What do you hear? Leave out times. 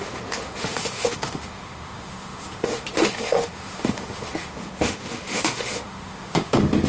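A small cardboard shipping box being opened and unpacked by hand: cardboard and packing material scraping, crackling and rustling, with repeated sharp knocks and taps as it is handled.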